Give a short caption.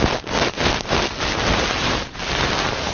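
Close-miked ASMR trigger sound.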